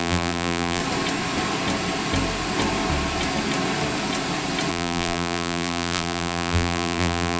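Glassblowing bench torch flame running with a steady hiss as glass tubing is heated in it, with a low rumble that comes and goes. A faint regular ticking, a couple of ticks a second, runs through it.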